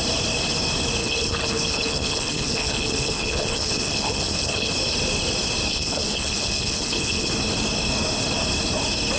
Night school, Dog barking, Frog croak, Bugs, traffic sound
Zoom H2n MS+XY